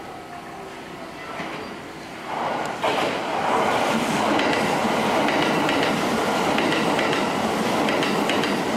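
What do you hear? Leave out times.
A Kintetsu limited express train passes through the station at speed.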